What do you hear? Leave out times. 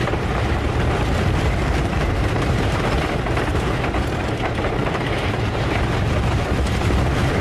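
Wooden roller coaster's PTC train running along its wooden track, a steady, loud rumble and rattle.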